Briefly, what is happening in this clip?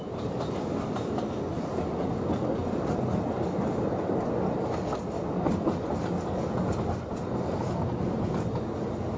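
Alishan Forest Railway narrow-gauge train running: a steady rumble of wheels on the rails with a clickety-clack of rail joints.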